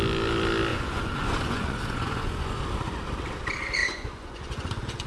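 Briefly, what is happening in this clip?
Shineray 50cc scooter engine running at a steady pitch under throttle over wind and road rumble.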